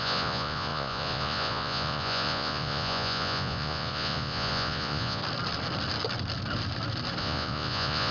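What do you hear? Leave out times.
Steady road and engine rumble heard inside a moving car, with rain hissing on the car.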